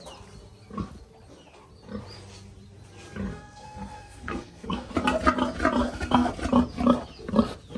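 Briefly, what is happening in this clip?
Pigs grunting.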